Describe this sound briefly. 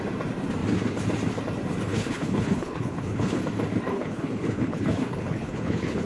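Stainless-steel passenger carriages rolling past close by: a steady rumble of steel wheels on rail, broken by repeated clacks as the wheelsets go past.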